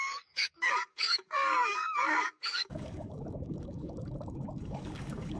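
Donkey braying: a quick series of short, loud, wavering calls. About two and a half seconds in it gives way to a steady bubbling water sound.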